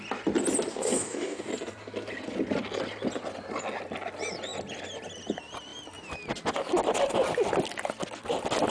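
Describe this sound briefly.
Dog's claws clicking and scrabbling on a laminate floor as it plays with a toy: a steady run of light clicks and knocks.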